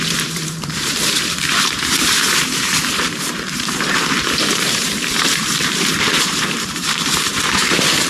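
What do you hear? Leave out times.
Irregular crinkling and rustling handling sounds.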